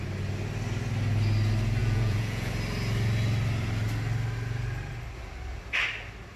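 A motor vehicle passing: a low engine rumble that swells over a couple of seconds and fades away. About five and a half seconds in there is one short, sharp, high-pitched sound.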